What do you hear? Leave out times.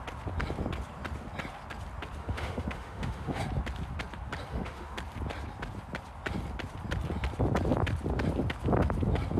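Running footsteps crunching on a gravel path in a quick, even rhythm.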